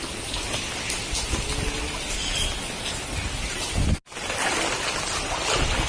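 Rain and moving floodwater in a flooded street, a steady wash of water noise. The sound drops out for a moment about three and a half seconds in.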